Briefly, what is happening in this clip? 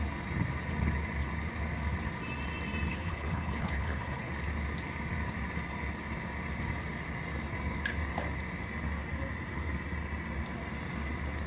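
Pakora batter deep-frying in hot ghee in an iron karahi: a steady sizzle with scattered small pops and crackles, over a low steady rumble.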